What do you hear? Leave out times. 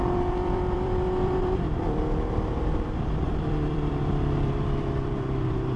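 Honda CBR650R's inline-four engine through a MIVV MK3 full exhaust, under way: the revs climb and fall repeatedly with gear changes.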